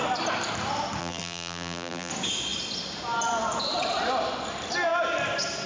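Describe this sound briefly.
Basketball being dribbled on an indoor court, with short high squeaks of sneakers on the floor as players cut and drive.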